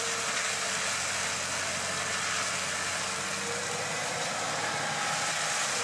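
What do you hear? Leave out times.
Tractor-mounted AHWI M650 forestry mulcher grinding brush and topsoil into chips, over the steady running of the Fendt tractor's engine.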